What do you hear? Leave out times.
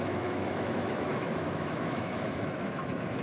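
Massey Ferguson S8740 tractor's six-cylinder diesel engine working under load as it pulls an MF 2270XD large square baler baling hay, with the running baler adding its mechanical clatter. The rig drives past close by, giving a steady, loud din with a constant hum.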